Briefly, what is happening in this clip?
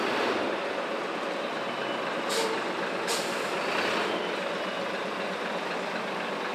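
Large diesel coach bus pulling away, its engine running steadily, with about four short air hisses from its brakes.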